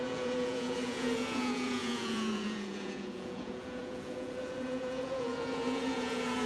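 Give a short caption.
Classic four-stroke racing motorcycles running hard down the straight, one after another. Their engine notes drop in pitch again and again as each bike goes by.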